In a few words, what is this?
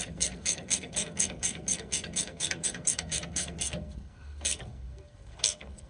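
ratchet wrench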